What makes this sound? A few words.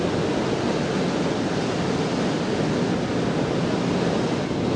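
sea waves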